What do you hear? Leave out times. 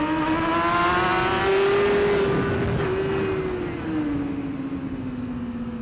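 BMW S1000RR inline-four race engine heard from on board at track speed, its revs rising and falling through the corners over wind rush.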